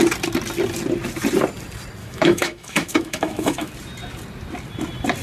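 A drink bottle knocked about and chewed by two playing dogs, a Great Dane puppy and a Boxer. It makes irregular clicks and knocks, the loudest about two and a half seconds in.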